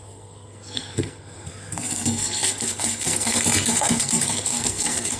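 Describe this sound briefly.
Metal hand whisk beating an egg mixture in a glass bowl.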